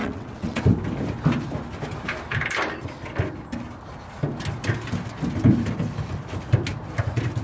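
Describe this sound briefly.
Puppies playing in a pickup's ribbed metal truck bed: paws and claws scrabbling and knocking on the metal, with short puppy vocal sounds mixed in.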